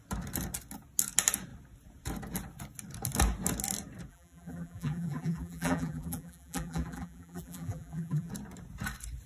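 Plastic pony beads on a beaded kandi cuff clicking and clattering against each other as the cuff is handled and its fishing line is pulled tight. The clicks come irregularly, in small clusters, and are faint.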